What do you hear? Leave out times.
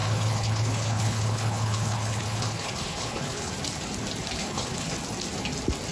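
Steady rain falling on a tiled patio, a lily pond and tropical foliage, with a scatter of individual drops.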